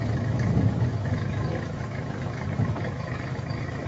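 Motorboat engine running steadily, a low, even hum.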